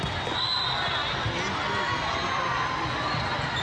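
Volleyball serve: a hand strikes the ball with one sharp slap about a quarter second in, followed by fainter ball contacts, over the steady din of voices in a large hall.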